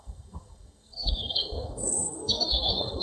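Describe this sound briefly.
A songbird singing faint, short phrases of high chirps, several times with pauses between, over a faint low rumble.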